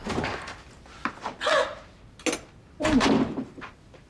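Dishes and bowls being set down on a dining table: a handful of short knocks and clinks spread over a few seconds.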